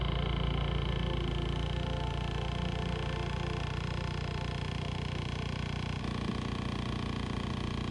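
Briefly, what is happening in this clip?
An engine running steadily.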